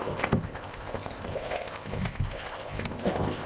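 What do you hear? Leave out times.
Kayak being paddled on the sea: water splashing from the paddle, with irregular knocks and wind noise on the microphone.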